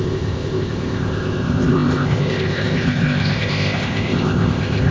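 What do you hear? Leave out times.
G scale model diesel locomotive and container cars running past close by, with a steady, pulsing engine-like drone.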